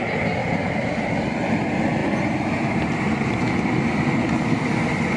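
Outdoor gas burner under a crawfish boil pot running with a steady, loud rushing noise.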